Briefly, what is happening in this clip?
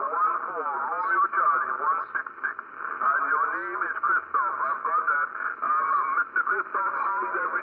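A distant operator's voice on single-sideband, played from a Yaesu FT-840 HF transceiver's speaker. It is continuous talk, thin and narrow like a telephone, as received over shortwave.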